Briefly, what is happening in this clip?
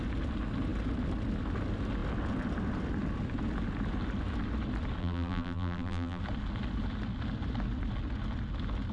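Steady wind rumble on the microphone over the crunch of tyres rolling along a gravel road.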